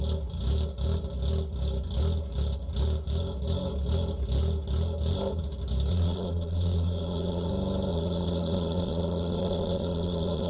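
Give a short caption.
Volkswagen Golf MK1 1.6 GTI four-cylinder engine running, heard at the tailpipe of its Supersprint exhaust with Martelius headers and homemade silencers.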